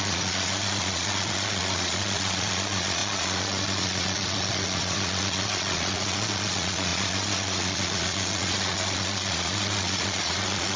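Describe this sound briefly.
Circuit board crushing and recycling machine running: a loud, steady low hum under a broad rushing noise.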